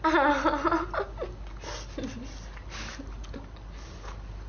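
A woman's voice briefly in the first second or so, then a quiet room with a few faint clicks.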